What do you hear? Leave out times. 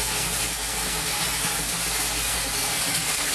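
Muddy storm water gushing out of a green PVC drain pipe and splashing into a plastic drain basin.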